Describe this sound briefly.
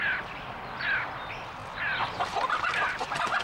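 Chickens clucking.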